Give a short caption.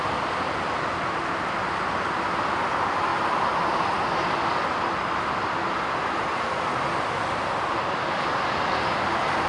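Airbus A380-841's four Rolls-Royce Trent 970 turbofans at takeoff thrust, a steady jet noise as the airliner rolls and lifts off. It grows louder.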